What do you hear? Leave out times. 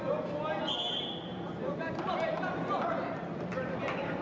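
Coaches and spectators shouting across a gymnasium at a wrestling bout, several voices yelling over each other.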